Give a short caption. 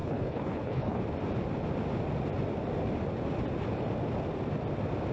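Steady rush of wind buffeting the microphone of a scooter riding at highway speed, blended with road noise.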